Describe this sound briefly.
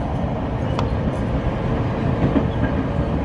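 Ride noise of a moving train heard from inside the carriage: a steady low rumble of wheels on rail, with scattered clicks over the rail joints.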